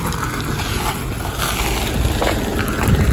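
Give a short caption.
Low rumble of a route bus heard from inside the cabin.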